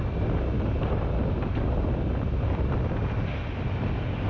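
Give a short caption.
Wind buffeting a helmet-mounted microphone over the steady rumble of a motorcycle engine while riding in traffic.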